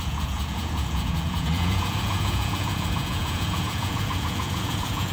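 Kubota rice combine harvester running steadily as it works the paddy, a low engine hum with a faint regular ticking above it.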